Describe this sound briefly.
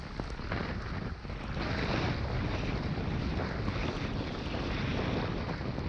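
Wind rushing over an action camera's microphone during a fast downhill run on snow, a steady loud buffeting rumble, with the hiss and scrape of edges carving the groomed snow underneath.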